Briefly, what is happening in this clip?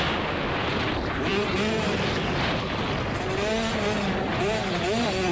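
Small two-stroke mini motocross bike engine revving up and down as it is ridden around a dirt track, recorded from the rider's helmet camera.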